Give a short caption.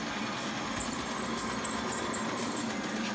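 Model steam locomotive running along its layout track: a steady hum and rumble from its motor and wheels.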